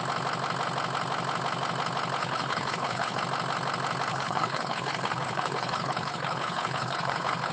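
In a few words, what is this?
diesel engine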